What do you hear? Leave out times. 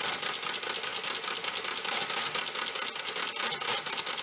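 Hamann Automat V electro-mechanical calculator running on its motor.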